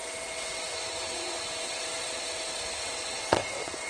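Electric pump motor of a Mitsubishi Shogun's HBB hydraulic brake booster unit running with a steady whir, pumping brake fluid from the reservoir but not yet building pressure. A single short knock near the end.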